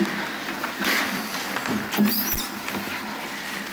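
Sheets of paper rustling and shuffling as documents are handled at a table close to the microphones, with a couple of light knocks about two seconds in.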